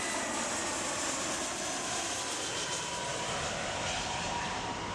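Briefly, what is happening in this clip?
Jet airliners on final approach passing low overhead. An Airbus A320-family jet's engines whine and the whine drops steadily in pitch as it goes over.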